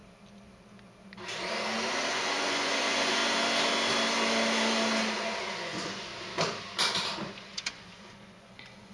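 A household motor appliance running for about four seconds, spinning up and then winding down, followed by a few sharp clicks.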